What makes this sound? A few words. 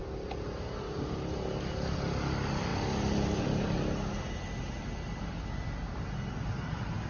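vehicle engine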